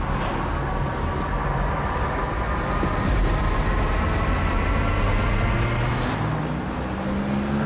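Low, steady rumble of road traffic, with faint engine tones slowly rising in pitch.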